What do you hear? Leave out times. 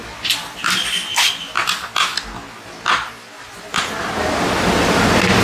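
Small sharp clicks and taps of a screwdriver and fingers on a clamp meter's plastic case as the back screws are undone.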